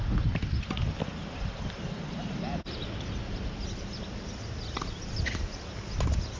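Tennis ball struck by rackets and bouncing on a hard court: a few sharp pops near the start, then more after a short break, over a steady low rumble.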